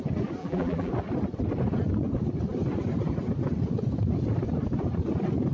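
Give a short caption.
Wind buffeting the microphone aboard a moving boat, a steady low rumble, with the boat's engine and rushing water underneath.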